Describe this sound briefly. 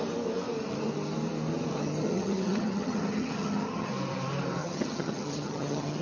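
Several wingless sprint cars racing on a dirt oval, their engine notes overlapping and rising and falling in pitch as the drivers lift and get back on the throttle through the turns.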